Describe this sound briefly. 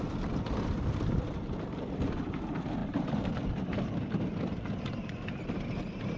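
Battery-powered Power Wheels ride-on toy car driving along asphalt: its electric drive running and its hard plastic wheels rolling over the rough pavement in a steady rumble.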